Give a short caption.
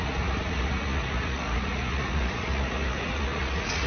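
Steady room tone: a continuous low rumble with a faint hiss, like ventilation or air-conditioning noise, with no distinct events.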